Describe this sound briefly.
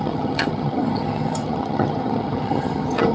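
Scattered light clicks and taps of snap ring pliers and a screwdriver working a headlight retainer spring clip off its adjuster on a plastic headlight mounting panel. The clicks come irregularly, about half a dozen.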